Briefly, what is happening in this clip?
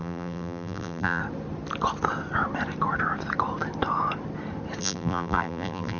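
Soft whispered talking, with sharp hissing s-sounds throughout.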